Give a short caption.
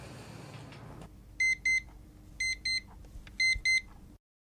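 Smartphone alarm beeping.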